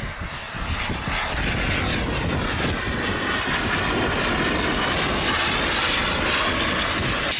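Miniature jet turbine of a large radio-controlled jet plane in flight, a steady loud rush with a whine whose pitch shifts as the plane passes.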